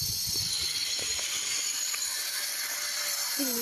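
A steady high-pitched hiss at an even level throughout, with a few low bumps in the first second and a half and a short spoken word near the end.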